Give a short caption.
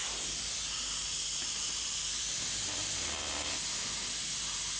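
Airbrush spraying paint.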